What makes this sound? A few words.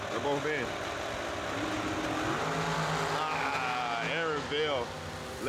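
dragster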